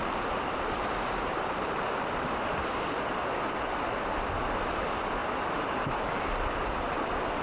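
Steady rush of a shallow, fast mountain river running over a stony riffle, with one brief sharp click about five and a half seconds in.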